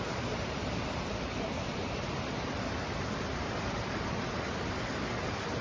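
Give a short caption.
Niagara Falls roaring: a steady, unbroken rush of heavy falling water.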